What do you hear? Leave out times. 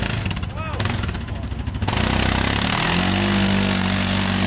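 Yamaha Rhino side-by-side's engine revving hard under load as it claws up a muddy ravine.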